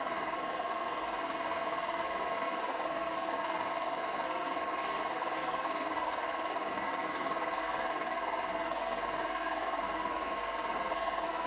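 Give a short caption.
A steady, unchanging hum or whine made of several held tones, with no voices over it.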